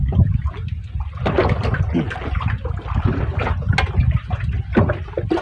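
Small waves lapping and slapping irregularly against the hull of a small boat, over a steady low rumble of wind on the microphone.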